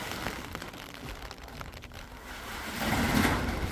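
Corrugated metal roofing sheet scraping and flexing as it is dragged off a pickup bed, with a louder metallic crash about three seconds in as it is laid on the stack.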